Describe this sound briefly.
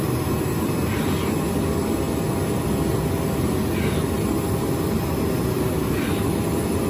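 CNC oscillating knife cutting machine running as it cuts sponge foam.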